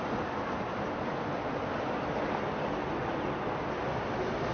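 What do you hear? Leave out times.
Steady rush of water and wind on the microphone, with a faint boat engine hum underneath.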